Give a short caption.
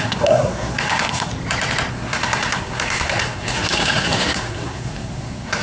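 Airsoft electric guns firing in full-auto bursts.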